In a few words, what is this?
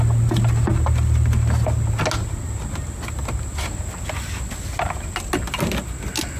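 hand tools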